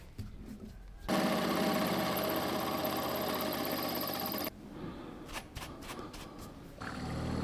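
Small milling machine working aluminium. A few clicks and knocks come first; then the spindle runs with a steady high whine while a TiN-coated drill bores into an aluminium ring, and it cuts off suddenly. After more clicks the mill runs again near the end as the cutter mills a slot.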